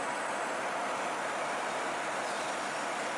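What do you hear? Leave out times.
Drill spindle head of a Ficep Gemini CNC plate-processing machine running.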